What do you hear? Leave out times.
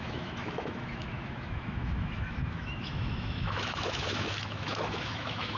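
Hooked largemouth bass thrashing and splashing at the surface.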